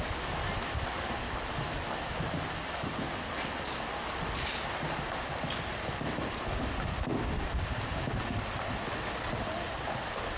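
Pouring rain falling steadily, with scattered sharp clicks of individual drops.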